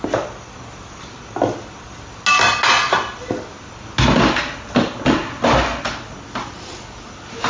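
Clatter of kitchen items handled on a worktop: a string of separate metal and plastic knocks, loudest in a cluster a few seconds in, as the stainless grinder cup is set onto the blender base.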